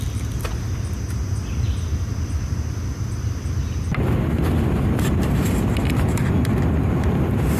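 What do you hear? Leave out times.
Outdoor ambience: a steady low rumble under a thin, even insect drone.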